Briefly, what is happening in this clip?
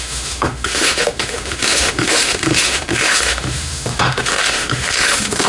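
Fluffy slime being kneaded, squeezed and pulled apart by hand, making dense crackling and sticky popping.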